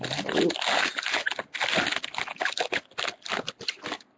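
A foil trading-card pack wrapper being torn open and crinkled by hand, a dense run of sharp crinkling and crackling that stops suddenly near the end.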